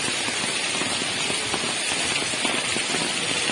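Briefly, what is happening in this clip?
Heavy rain pouring steadily onto pavement, cars and puddles.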